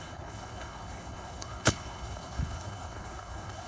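A golf iron strikes the ball from the wet rough with one sharp crack about two seconds in, followed half a second later by a dull thump, over a steady low background rumble.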